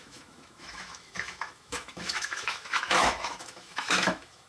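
Jigsaw puzzle pieces and their box being handled: a series of short scrapes, rustles and clicks, the loudest two about three and four seconds in.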